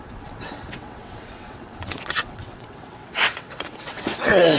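Handling noise as the camera is moved: a few short clicks and knocks over a steady low background noise, then a man's voice near the end.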